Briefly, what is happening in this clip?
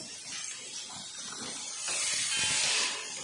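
Pneumatic plastic-parts assembly machine running.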